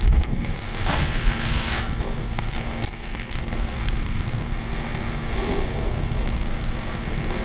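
Wind buffeting the microphone in a steady low rumble, with a splash at the very start as a small bass is tossed back into the pond and a single sharp click a little over two and a half seconds in.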